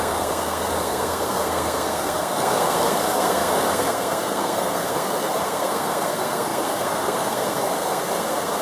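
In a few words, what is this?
river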